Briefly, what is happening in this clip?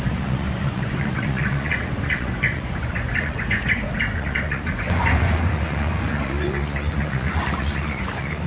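Birds chirping in repeated quick trains of notes over a steady high insect trill and a low background rumble.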